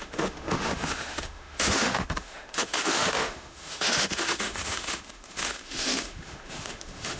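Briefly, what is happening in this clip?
Hand snow shovel scooping and pushing deep drifted snow.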